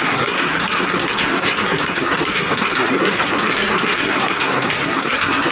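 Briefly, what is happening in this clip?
GS-1100 folder gluer running in production, a steady mechanical clatter from its belts, rollers and folding sections with a rapid ticking as box blanks feed through.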